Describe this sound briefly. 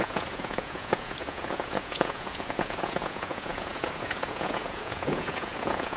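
Steady rain falling, with many individual drops landing as sharp ticks among the constant hiss.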